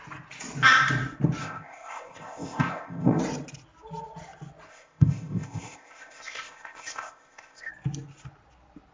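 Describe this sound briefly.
Sheet of origami paper being handled and folded on a tabletop: irregular rustling, crinkling and the scrape of fingers pressing creases.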